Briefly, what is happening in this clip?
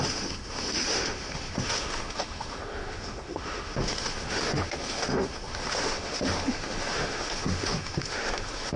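Stand-up paddleboard and paddle breaking through thin skim ice: repeated sharp cracks and crunches as the ice sheet splits, with broken pieces clinking and water sloshing against the board.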